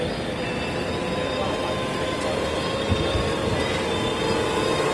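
Quadcopter drone hovering, its motors and propellers giving a steady hum of several tones over a low rumble.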